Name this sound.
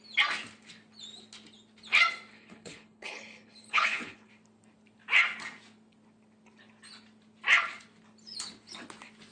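dog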